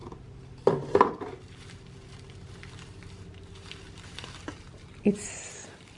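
Hands rustling shredded paper filler and crinkling bubble wrap while unpacking a small cardboard box, soft handling noise with louder moments about half a second in and again about five seconds in.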